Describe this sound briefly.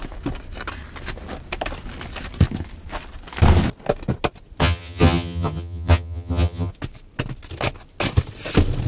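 Pick striking and chipping soft rock in a narrow tunnel wall, with broken rock and grit crumbling and pattering down. The blows are irregular and come in runs with short pauses between them.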